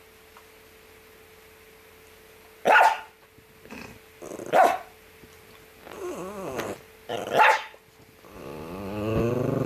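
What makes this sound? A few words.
dog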